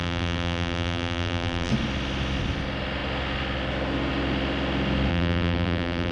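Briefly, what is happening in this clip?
John Deere compact tractor's diesel engine idling steadily.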